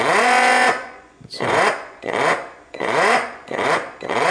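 Milwaukee M18 cordless transfer pump's motor and impeller run in about five short trigger bursts, the first held nearly a second. Each burst rises in pitch as the motor spins up and falls as it coasts down. The pump is running dry, with no hoses attached.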